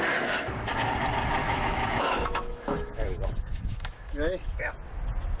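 Long-handled flat scraper rasping across a steel plate, stopping about a second in. After it come a few knocks and brief vocal sounds.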